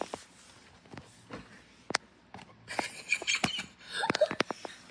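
Handling noise: a string of sharp clicks and taps, with two stretches of rustling about two and a half and four seconds in.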